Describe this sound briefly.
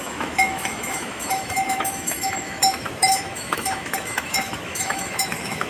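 A bell on a pony's harness ringing in short, irregular strokes at one pitch, over the steady rush of a mountain river.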